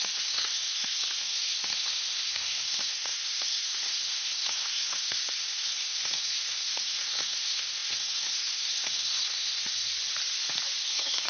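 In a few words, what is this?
sizzle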